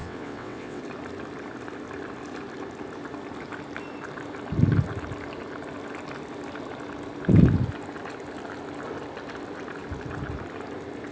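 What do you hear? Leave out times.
Pot of braised fish simmering in its broth, a steady bubbling over a low steady hum.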